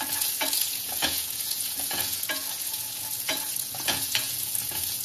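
Cubed onion and green capsicum sautéing with chopped ginger and garlic in hot oil in a pan, sizzling steadily while a wooden spatula stirs them, knocking and scraping against the pan about twice a second.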